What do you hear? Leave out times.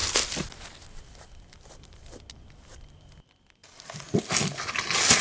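Rustling and crunching of playing cards and dry ground litter as someone gathers up cards from the ground, in several irregular spells with short quiet gaps.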